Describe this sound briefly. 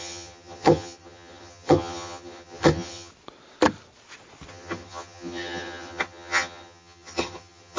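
Hatchet splitting firewood on a chopping block.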